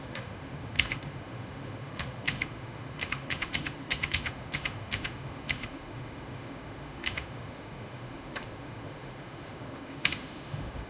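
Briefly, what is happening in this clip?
Keys typed on a laptop keyboard: scattered keystrokes and short bursts.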